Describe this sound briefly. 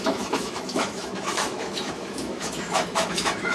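Eating noises from two people eating rice and curry by hand: chewing and lip smacks, with fingers working rice on the plates, heard as many irregular small clicks and smacks.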